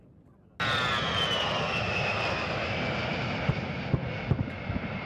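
A low rumble fades away. About half a second in, the loud sound of a Fairchild Republic A-10 Thunderbolt II's TF34 turbofan engines cuts in suddenly, and its whine falls in pitch as the jet passes by. A few sharp crackles come near the end.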